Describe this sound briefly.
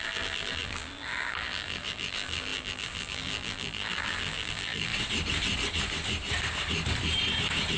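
Wax crayon rubbing on paper in quick back-and-forth colouring strokes, faint, with a few sharp ticks.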